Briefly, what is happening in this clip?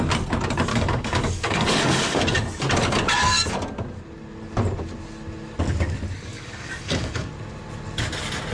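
Garbage truck rear-loader hopper being filled: trash and a metal chair dumped from a wheeled cart clatter and bang onto the steel hopper floor over the truck's running engine.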